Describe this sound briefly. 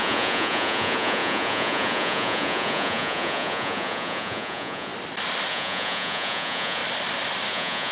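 Steady rushing of a forest stream and small waterfall.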